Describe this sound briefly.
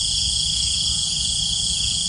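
Crickets chirping in a dense chorus at night: a steady high trill with faster, pulsing chirps on top.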